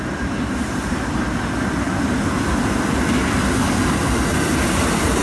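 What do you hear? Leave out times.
R68-series subway train pulling into a station: the rumble of its wheels on the rails grows louder as it approaches and stays loud as the cars run past.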